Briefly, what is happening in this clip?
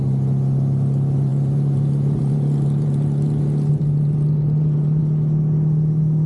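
Motorcycle engine running steadily at highway cruising speed, heard from the bike itself.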